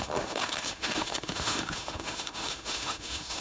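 A small cardboard mailer box being torn open by hand: irregular tearing and rustling of cardboard, with crinkling as the wrapped contents are handled.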